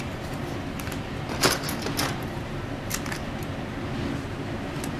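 A few light clicks and rustles of plastic model-kit parts trees being handled, the clearest two close together near the middle, over a faint steady room hum.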